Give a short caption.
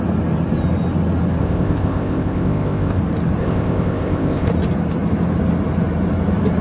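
Ford Ranger pickup engine running steadily at low speed with a low rumble as the truck creeps up onto drive-on ramps.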